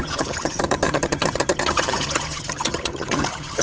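Spinning reel cranked quickly with a rapid run of ticks as a hooked black crappie is reeled to the boat, with splashing from the fish at the surface.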